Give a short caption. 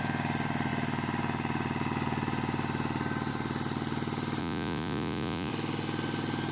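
Pasquali 425 compact tractor's engine running steadily while it drives a rear Maschio rotary tiller through the soil. It grows louder as the tractor comes close and passes.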